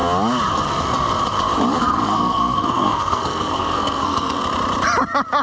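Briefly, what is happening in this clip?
Dirt bike engine revving up and down again and again over a steady engine drone.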